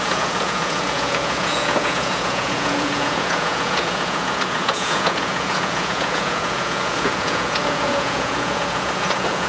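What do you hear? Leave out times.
Wacker Neuson 9503 wheeled excavator's diesel engine running steadily as the machine works its arm, with a few short sharp knocks.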